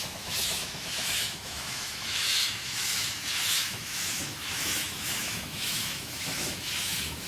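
Narrow-gauge 2-10-2 tank steam locomotive 99 7239-9 working under steam, its exhaust beats coming as loud hissing chuffs in a steady rhythm of about one and a half a second as it passes close.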